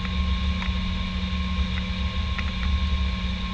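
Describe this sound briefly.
Airbus A320 cockpit noise while taxiing.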